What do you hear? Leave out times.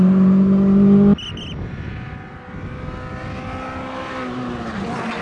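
Renault Clio rally car's engine revving hard, its pitch climbing and dropping again and again as the driver accelerates, shifts and lifts.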